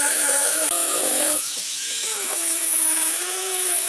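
Electric angle grinder with a sanding disc running against wooden drawer fronts: a steady motor whine over the hiss of abrasion. Its pitch and loudness dip briefly around the middle, then come back up.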